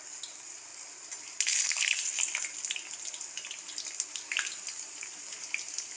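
A maida poori deep-frying in hot oil: a steady sizzle with scattered crackles as the skimmer presses it under the oil, surging louder for about a second around one and a half seconds in, as the poori puffs up.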